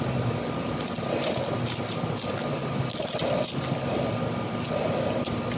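Whittling knife slicing thin shavings off a small wooden carving: a series of faint, short cutting strokes, most bunched together a little before the middle and one more near the end.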